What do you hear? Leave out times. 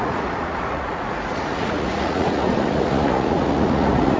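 Surf breaking and washing up a black sand beach.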